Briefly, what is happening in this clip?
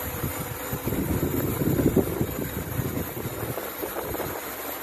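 A steady motor hum.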